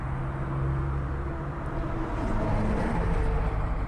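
Road traffic passing close by: a car and then a box truck drive past, engine and tyre noise swelling to a peak about three seconds in and then fading, the engine pitch dropping as the truck goes by.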